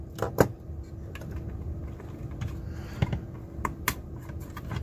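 Small sharp clicks and taps of a plastic plug-in power meter's housing and circuit board being pried and handled with a screwdriver and fingers, a handful of scattered clicks with the loudest about half a second in and about four seconds in.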